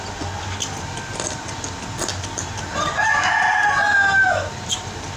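A rooster crows once in the background, one call of about a second and a half in the middle, dropping in pitch at the end. Scattered small clicks of chewing and fingers picking at meat on the plate.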